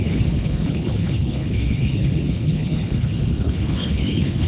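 Outdoor rural ambience: insects trilling steadily at a high pitch, with a few short rising bird chirps, over a steady low rumble.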